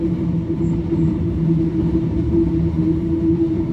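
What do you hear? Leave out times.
GE AC44i diesel-electric freight locomotives running, a steady engine drone with a held hum under a rumble.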